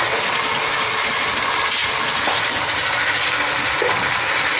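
Sliced peppers, onion, tomatoes and olives sizzling in hot oil in a stainless steel skillet: a steady frying hiss, with two brief knocks, about two seconds in and about four seconds in.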